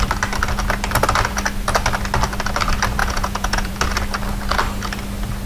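Computer keyboard typing: quick, irregular keystrokes with a brief lull about four and a half seconds in, over a faint steady hum.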